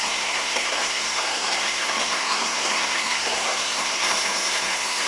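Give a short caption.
Large vertical band saw running steadily while boards are fed through it, the blade cutting timber.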